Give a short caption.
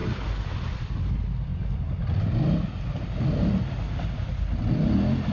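ATV engine revving in repeated surges as it pushes through deep mud, its tyres churning mud and water.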